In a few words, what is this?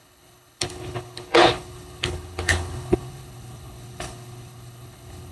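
marker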